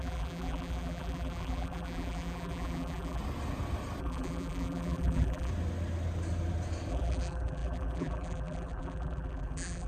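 Mercedes-Benz Sprinter van engine idling: a steady low hum that grows a little stronger about halfway through, with a few faint clicks.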